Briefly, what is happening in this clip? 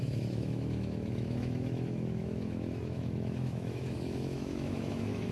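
Road traffic.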